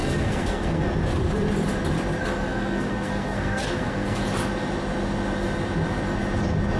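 Inside a Tatra T4DC tram: a steady low rumble and electrical hum from the car, with a few light clicks about three and a half and four and a half seconds in.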